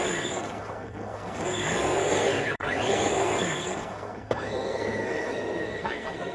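Brushless electric motor of a Redcat Kaiju RC monster truck whining as it is throttled hard and drifted on wet pavement, rising and falling in pitch in short bursts, then holding a steadier whine from about halfway, over the hiss of tyres on wet concrete.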